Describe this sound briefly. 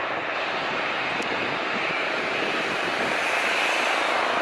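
Boeing 737 jet engines running on the runway: a steady, loud rush of jet noise.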